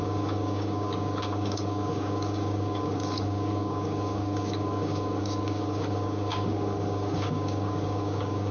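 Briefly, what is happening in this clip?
White Knight C38AW compact vented tumble dryer running with a steady motor hum as the drum turns the laundry.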